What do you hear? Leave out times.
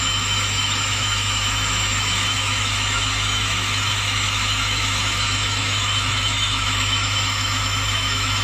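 Brake lathe running steadily as its cutting tools skim the rusty faces of a brake disc, making a constant hum and whine that does not change.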